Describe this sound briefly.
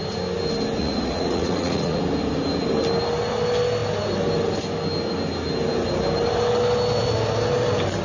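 Bissell Swivel upright vacuum cleaner running continuously.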